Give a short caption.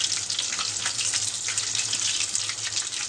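Battered tempura pieces deep-frying in a pot of hot oil: a dense, steady crackling sizzle.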